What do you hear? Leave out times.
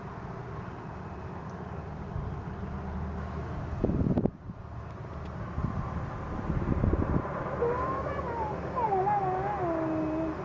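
Steady low outdoor rumble.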